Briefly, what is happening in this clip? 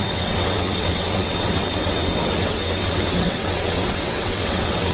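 Steady drone of a C-130 transport's turboprop engines heard inside the flight deck on approach to landing, with a low hum and a thin constant high whine over it.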